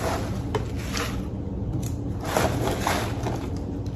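Baby spinach leaves rustling in a few short, soft, crinkly bursts as handfuls are pulled from a plastic clamshell container and dropped into a bowl on a kitchen scale.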